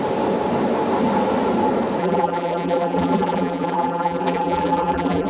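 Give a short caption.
Appenzeller Bahnen metre-gauge electric train running at steady speed, heard from the driver's cab: a continuous rumble of wheels on rail with a steady high whine over it.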